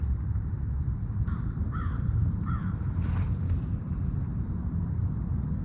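Steady insect chirring with a low background rumble, and a crow cawing a few times around the middle.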